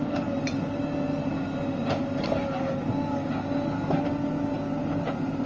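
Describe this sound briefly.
JCB 3DX Super backhoe loader's diesel engine running steadily at a constant pitch as the backhoe arm digs, with a few short sharp clicks.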